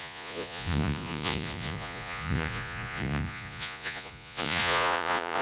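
A firecracker goes off in an iced-over puddle almost four and a half seconds in: one sudden, loud bang that dies away over about a second as the spray falls back. Before it there are only a few low thumps.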